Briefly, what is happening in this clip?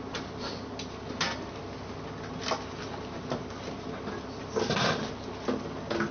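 Guitar and stage gear being handled: scattered light clicks and knocks.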